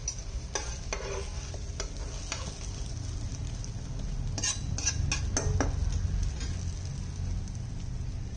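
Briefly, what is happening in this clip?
Egg omelette sizzling in a frying pan while a metal slotted spatula and spoon scrape and tap against the pan.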